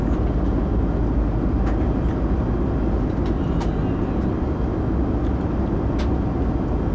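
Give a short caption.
Steady roar of an airliner's cabin noise, engines and airflow, with a few faint clicks of cutlery on a plate.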